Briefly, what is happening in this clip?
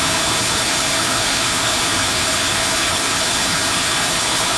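Ultrasonic cleaning tank in operation, with water circulating in through a hose: a steady hiss of churning water and cavitation with a steady mid-pitched tone through it, as a sheet of aluminium foil in the bath is broken up by the ultrasound.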